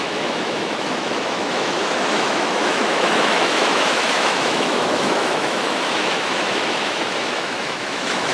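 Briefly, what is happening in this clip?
Ocean surf washing onto a beach.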